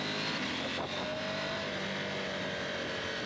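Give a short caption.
KTM 790 Adventure's parallel-twin engine under way, its pitch rising and falling several times with the throttle, over a steady rush of wind.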